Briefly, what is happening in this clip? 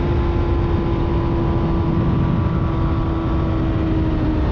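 2005 Suzuki GSX-R600's inline-four engine running at high revs under way, with wind rushing past.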